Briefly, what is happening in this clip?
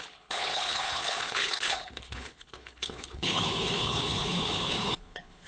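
Dried chilli peppers rattle into a stainless steel bowl.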